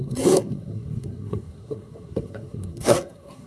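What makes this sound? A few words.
cordless drill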